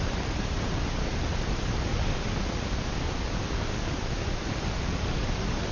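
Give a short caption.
Steady, even hiss of recording noise from the microphone and recording chain, with no other sound.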